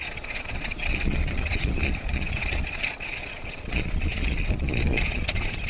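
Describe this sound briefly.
Bells on a pair of racing bulls jingling without a break as they gallop pulling a bullock cart, over a heavy low rumble of wind on the microphone.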